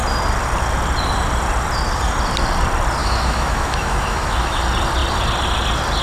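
Outdoor woodland ambience: a steady low rumble with small birds chirping in short high notes, and a couple of light clicks as the camping stove's metal parts are handled.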